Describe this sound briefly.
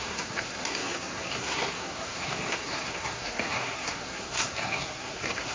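A person biting into and chewing a sub sandwich.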